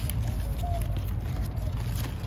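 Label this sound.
outdoor ambience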